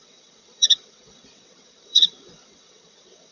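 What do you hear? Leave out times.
Carolina wren giving short, high chip calls.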